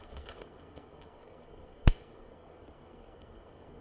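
Tarot cards being handled on a table: a few light clicks and taps in the first half second, then one sharp snap about two seconds in.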